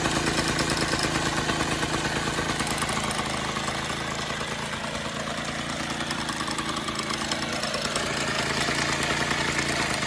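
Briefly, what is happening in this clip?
Original two-stroke engine of a Jacobsen Greens Mower 22 reel mower running steadily at a fast, even beat.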